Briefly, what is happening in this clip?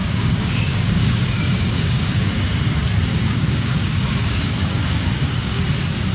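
Steady outdoor background noise: a low rumble under a constant hiss, with no distinct events.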